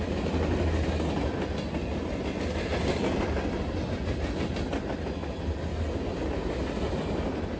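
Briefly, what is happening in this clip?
Freight cars of a CSX train, mostly covered hoppers, rolling past close by: a continuous rumble of steel wheels on the rails, with clacks as the wheels cross the rail joints.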